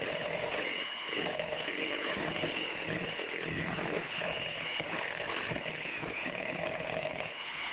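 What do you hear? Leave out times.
Small electric hand mixer running steadily, its beaters churning a thick yogurt-and-pudding batter in a plastic bowl: a constant high motor whine with an uneven rattle of the beaters in the mix.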